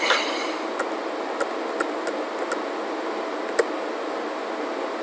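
Several faint, scattered clicks from a computer mouse, spaced irregularly over a steady background hiss. A short rustle comes just after the start.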